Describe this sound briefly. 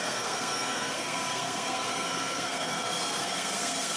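Mori Seiki NL2500SY CNC lathe powered up, a steady machine hum and whine with several held tones.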